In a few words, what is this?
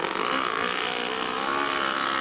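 model engine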